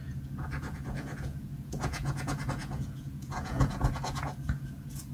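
A coin scratching the scratch-off coating of a paper scratchcard. The strokes are faint and quick, coming in short runs with brief pauses between them.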